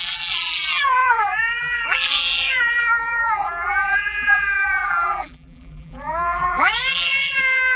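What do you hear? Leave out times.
Two cats yowling at each other in a quarrel, a loud standoff of long, drawn-out calls that waver up and down in pitch. The calls come in three long stretches.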